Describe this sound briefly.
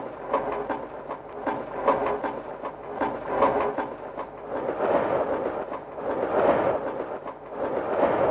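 Musique concrète built from recorded railway sounds.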